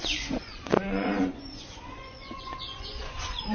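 Small birds chirping in short repeated calls, with a couple of brief low vocal sounds in between.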